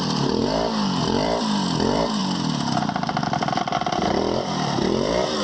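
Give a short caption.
Chainsaw engine revved up and down again and again.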